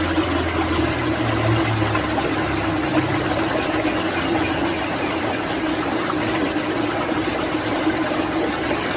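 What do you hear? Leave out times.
A steady rushing noise with a low hum under it, unbroken throughout.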